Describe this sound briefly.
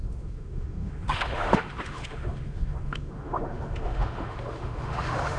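Shallow marsh water sloshing and splashing in irregular bursts as someone wades through it.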